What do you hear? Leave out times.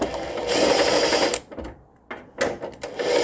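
Cordless drill-driver backing screws out of an exercise bike's plastic shroud.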